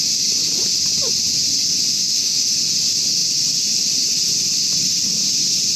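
Steady high-pitched buzz of a summer insect chorus, with soft close rustling and licking from a cat grooming itself.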